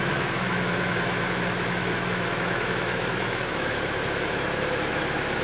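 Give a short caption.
Caterpillar backhoe loader's diesel engine running while the machine works, its engine speed rising and falling several times.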